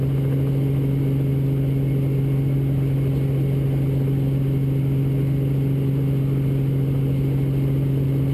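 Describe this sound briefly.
Robinson R44 Raven II helicopter, its six-cylinder Lycoming engine and rotors heard from inside the cockpit: a loud, steady drone with a strong low hum that does not change while the helicopter lifts off and moves low over the airfield.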